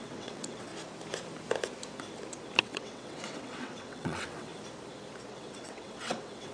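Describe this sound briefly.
Small knife blade slitting the seal on the flap of a cardboard product box: faint scratching with a few sharp clicks and taps of the packaging.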